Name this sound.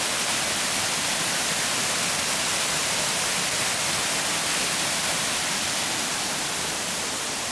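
waterfall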